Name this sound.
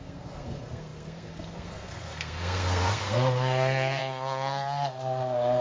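rally car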